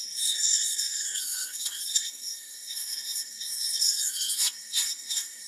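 Dremel rotary tool running at high speed with a cutoff wheel, a faint high-pitched whine that dips briefly in pitch about one and a half seconds in. A few short scraping clicks come near the end.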